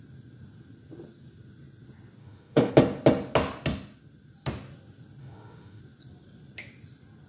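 A quick run of about five sharp knocks in a second and a half, then a single knock a moment later and a faint one near the end: a hard object rapped against a hard kitchen surface.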